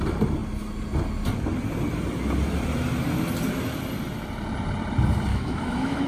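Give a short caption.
Mack MRU rear-load garbage truck with a Heil Formula 5000 body at work.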